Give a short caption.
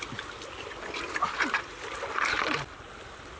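Hands splashing and rummaging in shallow river water among stones, with scattered sharp clicks of stones knocking together.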